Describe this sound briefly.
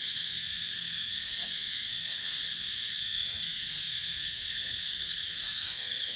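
Steady, high-pitched insect chorus droning without a break, with a low rumble of wind underneath.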